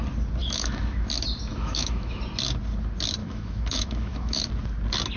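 Hand ratchet with a 5/16-inch socket tightening a hose clamp on the air intake tube, clicking in short bursts about every two-thirds of a second, one burst per swing of the handle.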